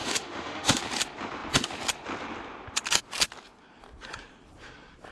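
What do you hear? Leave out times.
A shotgun fired at running deer in a rapid string of shots, the first the loudest.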